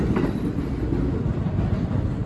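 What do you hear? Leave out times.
R46 subway train pulling out and running past on the platform track: a heavy steady rumble of wheels and motors that grows gradually louder.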